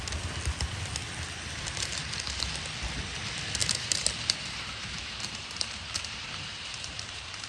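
HO-scale model freight train, an electric locomotive hauling tank wagons, rolling over the layout's track: a steady hiss of wheels and motor with a run of sharp clicks over rail joints and points, thickest around the middle.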